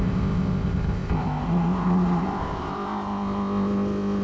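Kawasaki Ninja H2's supercharged inline-four running through a Vandemon Performance exhaust under way. Its pitch holds, dips slightly about a second in, then climbs slowly and steadily as the bike pulls, over wind noise.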